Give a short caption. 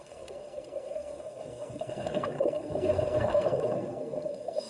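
Scuba diver breathing underwater through a regulator: each breath brings a hiss from the regulator and a gurgling rush of exhaled bubbles.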